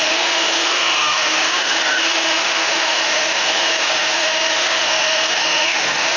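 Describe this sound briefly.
Stihl chainsaw running steadily as it cuts into a square wooden beam, its pitch sagging and recovering under load.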